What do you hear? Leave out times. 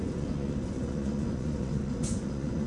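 LiAZ-5292 city bus heard from inside the passenger cabin.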